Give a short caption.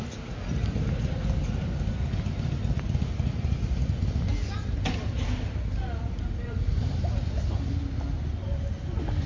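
Busy city street ambience: a steady low rumble, with scattered voices of passers-by talking at a distance.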